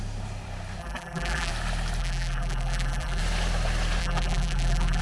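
Quad bike (ATV) engine running steadily as the machine drives across bog toward the listener, growing louder throughout.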